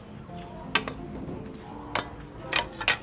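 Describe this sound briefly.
Kitchen utensils clinking and scraping: a metal spoon stirring in a steel pot and chopsticks knocking in a frying pan, in a run of sharp, irregular clinks.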